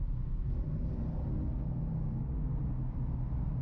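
Engine of a 1967 Ford Mustang fastback running steadily under way, heard loud from inside the car's cabin.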